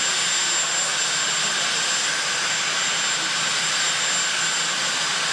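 Marine One helicopter's turbine engines running steadily: a constant rushing noise with a thin high whine.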